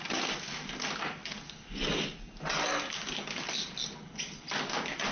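Hands handling window-tint film and a cutting plotter's blade carriage: irregular clicks, scrapes and crinkling rustles, with no motor running.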